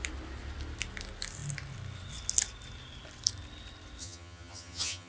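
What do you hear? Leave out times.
Tortoise biting and chewing food.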